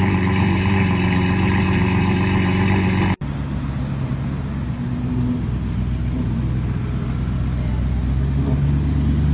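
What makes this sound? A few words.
car engine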